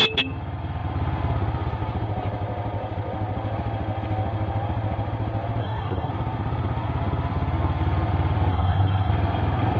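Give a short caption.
Small motorcycle engine running under way.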